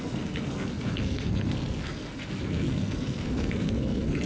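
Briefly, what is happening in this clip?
Thunderstorm recording: steady rain with rolling thunder.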